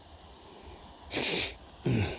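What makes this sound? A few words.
breath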